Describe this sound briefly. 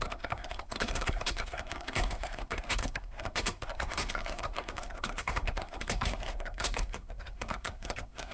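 Fast continuous typing on a Soviet TC7063 terminal keyboard with contactless magnetic reed switches: a dense, irregular clatter of ABS keycaps bottoming out, among them the strokes of its very rattly spacebar.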